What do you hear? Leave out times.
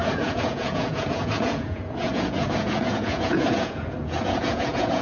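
Raw fish being scraped by hand with a utensil: rapid, even rasping strokes in three runs.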